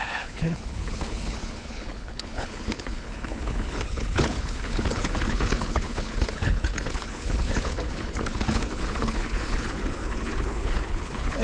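Mountain bike riding fast down a dirt trail: tyres rolling over dirt, rocks and roots, with frequent short knocks and rattles from the bike over a steady low rumble.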